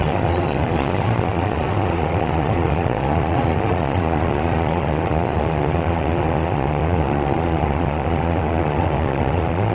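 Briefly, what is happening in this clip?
Marine engines running with a steady low rumble during a harbour tow, as a tugboat pulls a container ship out of port.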